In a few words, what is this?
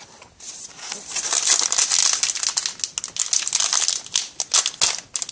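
card wrapper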